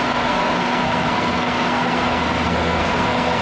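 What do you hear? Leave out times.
Steady workshop background hum and hiss.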